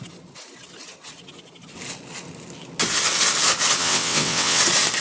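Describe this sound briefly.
Plastic bag rustling and kitchen scissors snipping raw chicken thigh into a rice cooker's inner pot.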